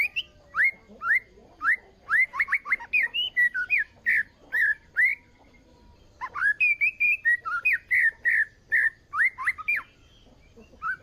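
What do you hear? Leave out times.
White-rumped shama singing loud, varied phrases of clear whistles and fast trills, over a steady high whine.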